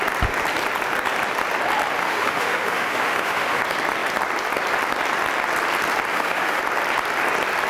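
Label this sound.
applause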